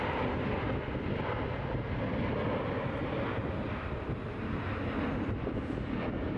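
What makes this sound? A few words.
jet engine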